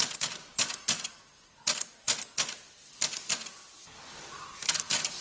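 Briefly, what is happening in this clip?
Vintage manual typewriter being typed on: quick runs of sharp key strikes with short pauses between them.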